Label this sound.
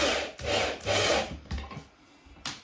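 woodworking tool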